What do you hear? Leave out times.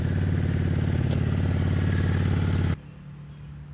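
Yamaha V-Star 650's V-twin engine running steadily up close after a carburettor rebuild.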